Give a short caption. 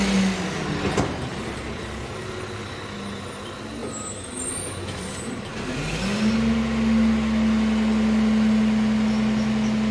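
Crane Carrier garbage truck's diesel engine.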